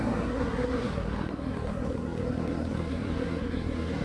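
Motorcycle engine running at a steady highway cruise, its tone unchanged throughout, under a steady rush of wind and wet-road noise while riding in heavy rain.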